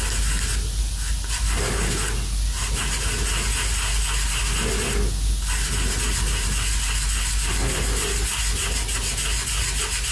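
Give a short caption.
Soft pastel rubbing on paper: faint, scratchy strokes as colour is laid down and worked in, a little louder in a couple of stretches.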